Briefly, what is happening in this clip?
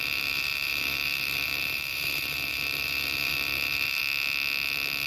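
AC TIG welding arc buzzing steadily at 120 amps from a pure tungsten electrode under argon, as aluminum bronze filler is worked across a groove into a cast iron engine block.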